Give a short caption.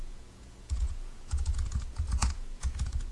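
Typing on a computer keyboard: a few single key presses.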